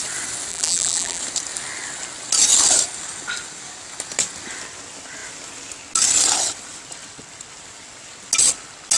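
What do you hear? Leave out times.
Spinach, potato and fried fish sizzling in a large metal cooking pot, with a metal spatula scraping the pot in short, irregular strokes as the mix is stirred.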